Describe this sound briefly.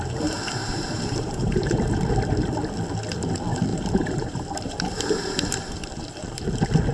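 Underwater sound picked up by a diver's camera: a steady low rumble of water.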